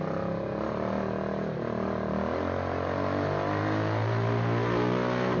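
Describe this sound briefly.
A vehicle engine revving.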